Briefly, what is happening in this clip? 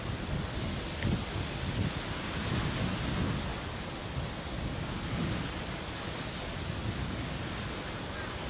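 Low, uneven rumble of a jet airliner's engines heard from far off as it lands and rolls out, mixed with gusty wind buffeting the microphone.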